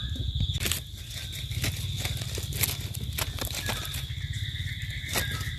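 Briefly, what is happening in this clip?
A steady, high-pitched insect drone, with rustling in dry leaf litter and a few sharp clicks and taps as a small mushroom is dug out and trimmed with a knife.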